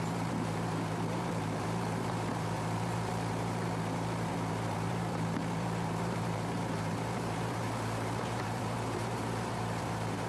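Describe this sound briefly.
Engine of the miniature railway locomotive Robert running steadily: a constant, even drone with no change in pitch.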